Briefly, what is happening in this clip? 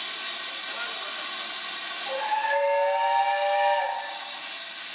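BR Standard Class 7 Pacific steam locomotive 70000 Britannia hissing steam steadily.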